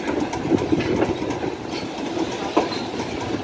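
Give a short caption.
Passenger train coaches rolling through a station yard, heard from an open coach window.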